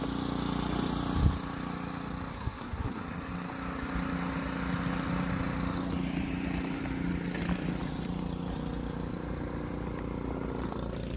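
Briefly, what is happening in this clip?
Steady hum of a small engine running at an even pitch.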